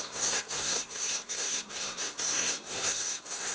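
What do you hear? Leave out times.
A hand tool scraping against wood spinning on a woodturning lathe: a steady rasping hiss full of rapid clicks, broken off a few times for a moment.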